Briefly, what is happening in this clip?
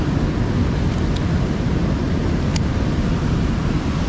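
Steady rushing of river water, an even, unbroken noise.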